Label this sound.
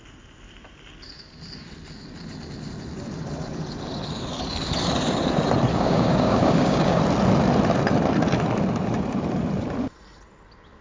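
model steam locomotive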